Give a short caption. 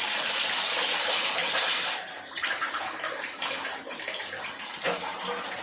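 Tap water running into a steel pan as cut rohu fish pieces are rinsed in it.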